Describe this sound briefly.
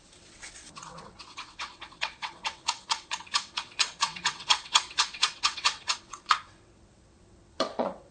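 Hand-held mesh sieve being tapped to dust cocoa powder, first in scattered taps.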